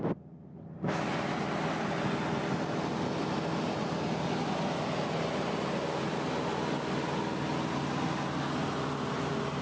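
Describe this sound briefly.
Luscombe light aircraft's piston engine and propeller droning steadily in level flight, heard inside the cabin with rushing air noise.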